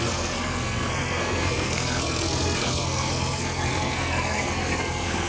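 Diesel engines of two farm tractors, a Massey Ferguson 375 and a Ghazi 65, running hard under load as they pull against each other on a chain: a steady, loud low drone with no let-up.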